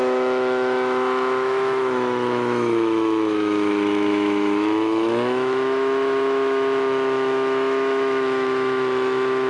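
Portable fire pump's engine running flat out as it drives water to the attack hoses. Its pitch sags for about two seconds, a little under three seconds in, then climbs back and holds steady.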